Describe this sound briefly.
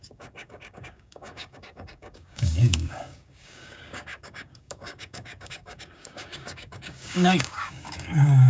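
A coin scraping the silver coating off a paper scratchcard, in runs of rapid short strokes with pauses between.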